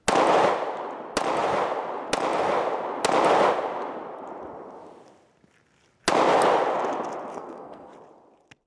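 Five shots from a Detonics Pocket 9, a straight-blowback 9mm pocket pistol. Four come about a second apart, then a fifth follows some three seconds later, each with a long echo trailing off.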